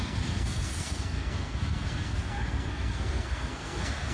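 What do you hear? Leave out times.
BNSF double-stack intermodal freight train rolling past: a steady low rumble of wheels on rail.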